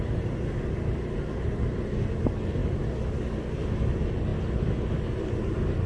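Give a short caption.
Steady low rumble of a ride through city traffic.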